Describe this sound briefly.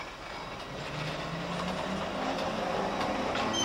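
London Underground 1960 Tube Stock train pulling away: its motor hum rises in pitch as it picks up speed, and the wheels click over the rail joints more and more often as the sound grows louder.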